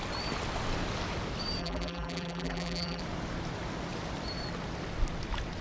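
Water lapping and splashing against the jetty rocks under steady wind noise, with four short high chirps a little over a second apart. Wind buffets the microphone near the end.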